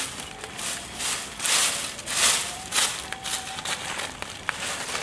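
Dry leaf litter and twigs crunching and rustling under hands working the ground, in repeated strokes about two a second.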